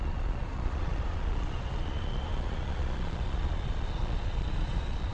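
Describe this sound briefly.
Mack sander truck's diesel engine running under way with steady low rumble and road noise. A faint high whine comes and goes over it.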